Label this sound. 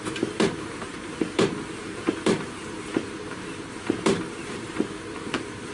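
pressure generator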